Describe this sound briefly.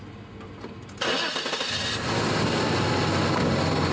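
A car engine heard from inside the cabin.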